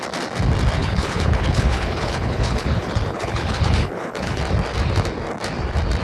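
Starship's three Raptor rocket engines firing during ascent, heard from far away as a crackling rumble with a deep low end.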